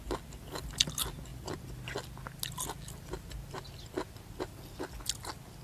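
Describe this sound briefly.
Close-up chewing of hed thob mushrooms (Astraeus.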